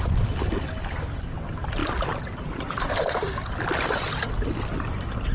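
Wind rumbling on the microphone while a spinning reel is cranked to bring a hooked largemouth bass in to the bank, with light ticks and bursts of water noise.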